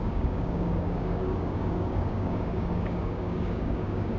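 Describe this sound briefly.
Steady road traffic noise: a continuous low rumble of vehicle engines and tyres.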